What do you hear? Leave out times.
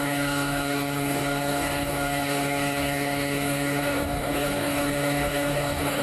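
RC model airplane's motor and propeller running steadily, heard from a camera mounted on the plane, with a rushing airflow noise.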